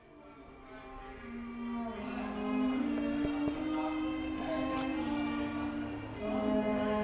brass band rehearsing in the pub in Liben.